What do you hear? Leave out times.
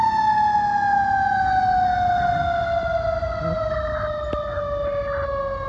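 Federal Q2B mechanical siren on a fire engine, its pitch sagging.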